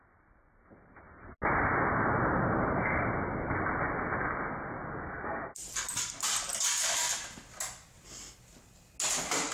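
Laptop being smashed. First comes a sudden loud crash, muffled and dull, that fades over about four seconds. Then, after a cut, come sharp cracks and a clatter of broken plastic pieces as the wrecked laptop is stomped and kicked about on the floor, in two flurries.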